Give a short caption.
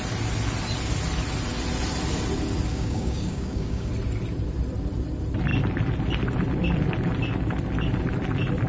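Tofu and tempe cooking in a wok of turmeric spice broth: a steady sizzling bubble as a wooden spatula stirs and pushes the pieces around.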